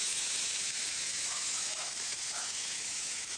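Chicken strips and sliced button mushrooms sizzling steadily in hot olive oil in a non-stick frying pan over high heat, stirred with a silicone spatula. The chicken is being seared only until it loses its raw colour.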